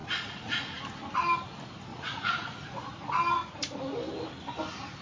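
Chickens clucking, a short call roughly once a second.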